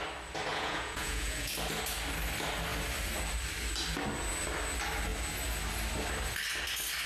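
Small combat robots knocking and clattering against each other and the arena walls: repeated sharp knocks over a steady mechanical noise.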